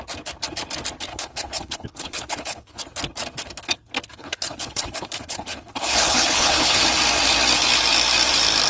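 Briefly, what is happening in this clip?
A hand ratchet clicks rapidly, over and over, on the rusted rear fuel tank strap bolt.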